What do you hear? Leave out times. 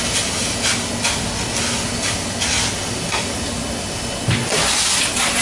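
Hands rolling a stuffed potato croquette in breadcrumbs on a plate: soft scattered scraping and rustling strokes.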